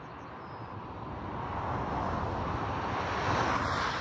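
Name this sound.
traffic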